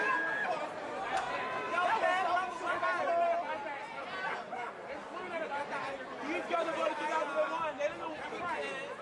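Crowd chatter in a gymnasium: many people talking and calling out at once, overlapping voices with no single speaker clear.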